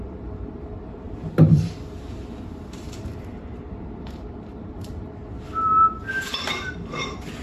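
Metal tools and parts handled during a pause in welding, over a steady low hum. A single knock about one and a half seconds in, then a brief high tone and a quick run of short ringing metallic clinks near the end.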